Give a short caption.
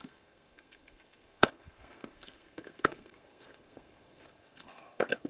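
Firewood being split and handled.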